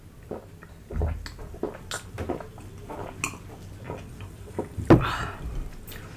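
A person eating noodles close to the microphone: chewing and wet mouth sounds with many short clicks of cutlery against a plate, and one louder noisy burst about four and a half seconds in.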